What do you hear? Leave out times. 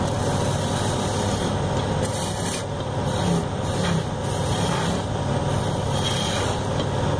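Wood lathe motor running with a steady hum while a hand-held turning chisel cuts into the spinning wooden sofa-leg blank, the cutting giving an uneven scraping over the hum.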